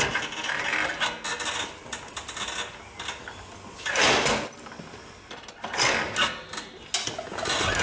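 Drive pulley and differential of a Wolf garden cart rattling and scraping in loud surges with sharp clicks between, the loudest near the middle and near the end. This is the knocking the owner traced to the belt pulley striking the differential.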